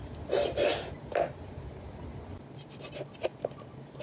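Cleaver cutting through raw chicken on a plastic cutting board: two short rasping strokes of the blade in the first second, a sharp knock just over a second in, then a few faint ticks.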